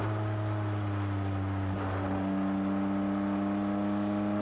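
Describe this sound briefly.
Porsche 718 Cayman GT4 RS's 4.0-litre flat-six.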